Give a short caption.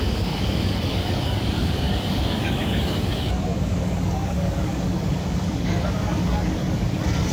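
Busy city street ambience.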